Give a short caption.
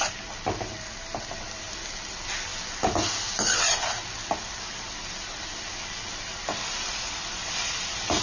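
Grated carrot sizzling in a stainless steel pan as a steel ladle stirs it, with a few short scrapes of the ladle against the pan.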